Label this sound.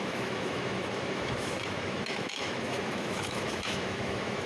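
baked clay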